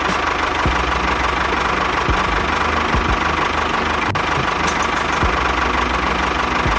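Tractor engine running steadily with an even, rapid beat, with a few short low thumps scattered through.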